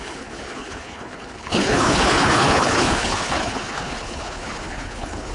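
Black Sea surf washing against a concrete breakwater. About one and a half seconds in, a louder rush of water comes in suddenly and slowly dies away.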